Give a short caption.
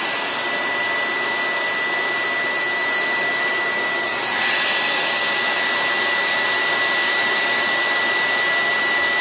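Handheld hair dryer running steadily, a rush of air with a high whine from its motor. The sound shifts slightly now and then as the dryer is moved about.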